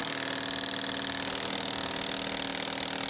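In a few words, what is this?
cordless drill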